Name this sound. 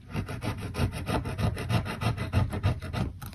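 scraping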